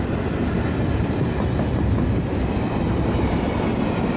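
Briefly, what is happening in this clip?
BL class diesel-electric freight locomotive sounding its multi-note horn.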